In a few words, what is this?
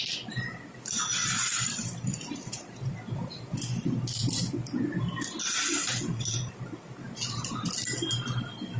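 boondi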